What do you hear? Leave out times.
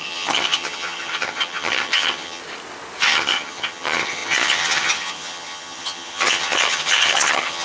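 Irregular bursts of crackling clicks and rustling from objects being handled close to the microphone.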